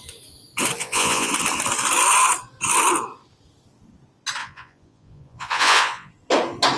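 Pneumatic impact wrench running in bursts, undoing a motorcycle's exhaust silencer bolts: one long burst about half a second in, then four short ones.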